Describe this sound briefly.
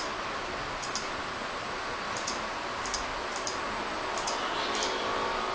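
Computer mouse button clicks, faint and irregular.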